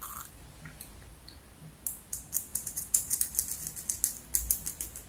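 Needle file rasping in quick, short strokes on a small 3D-printed plastic part, easing it so it will fit. The filing is faint and starts about one and a half seconds in.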